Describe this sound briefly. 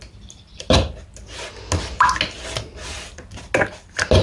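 A paintbrush stirring a watery black paint wash in a plastic bin.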